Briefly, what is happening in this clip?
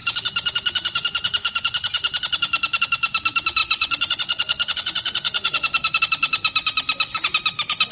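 Oriental dollarbird (tengkek buto) giving its long chattering call (ngekek panjang): a rapid, unbroken run of harsh notes on a steady pitch with a slight waver.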